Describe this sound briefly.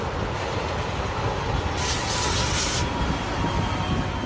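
Passenger train cars rolling past close by: a steady rumble of wheels on rail.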